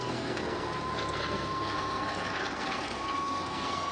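The nine-cylinder Bristol Pegasus radial engine of a Fairey Swordfish biplane runs steadily at taxiing power with its propeller turning. A thin, steady whine sits over it and rises slowly in pitch.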